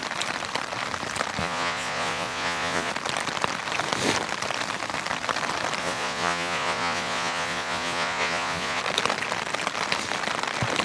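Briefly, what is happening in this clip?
Rain pattering steadily on the fabric of a Trailstar tarp shelter, a fine, even ticking of many drops with a few louder single clicks.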